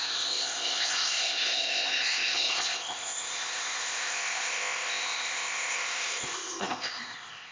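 Rotary tool with a sanding drum grinding the metal tip of an electric toothbrush flat, its motor pitch dragging under the load. About three seconds in the tip is lifted off and the motor rises to a steady high whine. Then it is switched off and winds down with a falling pitch, with a couple of knocks near the end.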